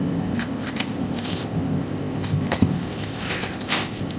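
Scissors snipping open small plastic condiment sachets: a scatter of faint, short snips and crinkles.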